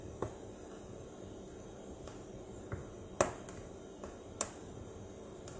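Split logs burning in an open fireplace, crackling: scattered sharp pops over a faint steady hiss, the two loudest pops about a second apart just past the middle.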